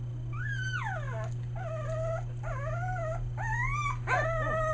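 Three-week-old Australian Shepherd puppies whining and crying, about five high cries one after another, the first sliding steeply down in pitch. A steady low hum runs underneath.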